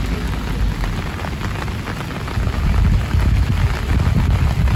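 Rain falling steadily on a wet platform and puddles, a dense patter of small drops, with an uneven low rumble that grows stronger about halfway through.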